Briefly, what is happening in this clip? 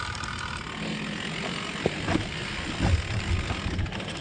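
Wind buffeting the microphone as an uneven low rumble.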